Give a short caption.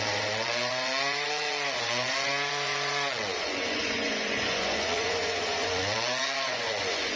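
Two-stroke chainsaw cutting into a trembesi (rain tree) log, its engine speed rising and falling over and over.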